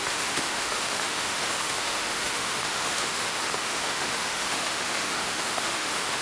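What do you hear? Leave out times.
Steady recorded rain: an even, unbroken hiss of falling rain, used as the masking layer of a subliminal affirmation track.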